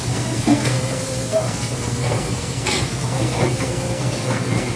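Offal frying and sizzling in a wide metal pan while a cook stirs it with a long metal spatula, with a few sharp clinks of the spatula against the pan.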